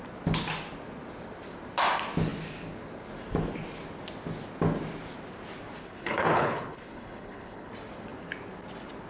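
Wooden rolling pin knocking on a round rolling board and the countertop while dough is rolled out: about six separate sharp knocks over some seven seconds, the last and loudest about six and a half seconds in.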